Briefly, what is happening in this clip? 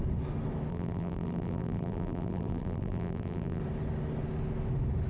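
Steady engine hum and tyre and road noise of a car cruising on a highway, heard from inside the cabin.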